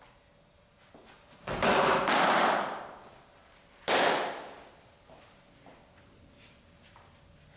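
Three loud smacks of a pitched softball striking indoors, each ringing out in the room's echo: two about half a second apart around one and a half seconds in, and a third about two seconds later.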